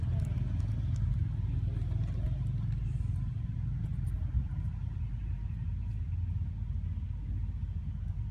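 A steady low rumble, with a few faint short crackles in the first second and a half.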